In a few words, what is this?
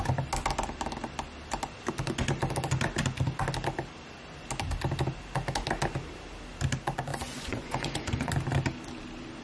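birds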